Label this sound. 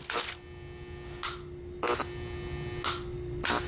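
light switch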